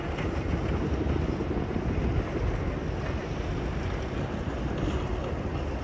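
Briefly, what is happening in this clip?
Steady outdoor city ambience: a low, even rumble of distant traffic with no distinct events.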